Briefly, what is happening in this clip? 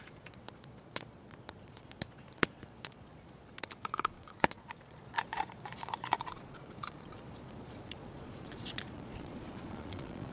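Knife prying open a raw oyster: a quick run of sharp clicks and crunches of the blade working against the shell, with a few short squeaks, easing into softer steady noise.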